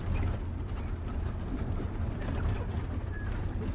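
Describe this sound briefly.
Motorhome engine and road noise heard from inside the cab while driving: a steady low drone.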